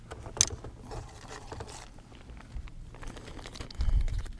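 Plastic Berkley Gulp! bait pouch crinkling and rustling as it is handled, with scattered sharp clicks and a low bump about four seconds in.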